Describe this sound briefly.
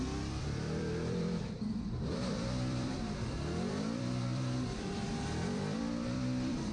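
Ford Mustang RTR drift car's V8 engine heard from inside the cabin, revving hard and constantly rising and falling in pitch under throttle through a drift run.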